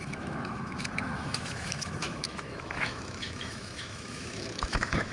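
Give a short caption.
Wind rushing over an outdoor camera microphone.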